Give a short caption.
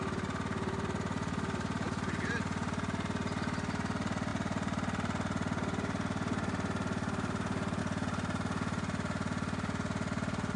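Craftsman lawn tractor's engine running steadily.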